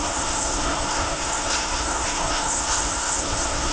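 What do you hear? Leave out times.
Small battery-operated airbrush running steadily, its motor buzzing with a hiss of air, as it blows out wet acrylic paint on the canvas.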